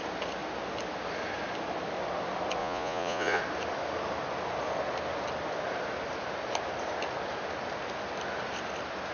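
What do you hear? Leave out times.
Light, irregular clicks and scrapes of a tiny hand-held drill bit being pushed into the calcium-clogged nozzle holes of a shower head, breaking up the calcium deposits.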